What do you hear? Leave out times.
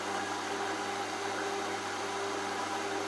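Vitamix blender motor running steadily at a low speed setting, whirring as it blends milk, chocolate syrup and ice cubes into a soft ice cream.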